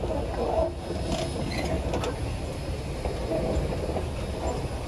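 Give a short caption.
Train running along the track: a steady, loud rumble.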